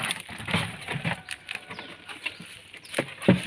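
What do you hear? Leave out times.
Irregular knocks, clicks and rustles as a glass-and-aluminium popcorn cart and cardboard boxes are handled and packed into a car's rear cargo area.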